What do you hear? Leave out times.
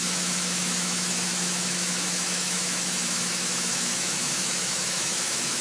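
Steady machinery hiss with a constant low hum inside a grain loadout building.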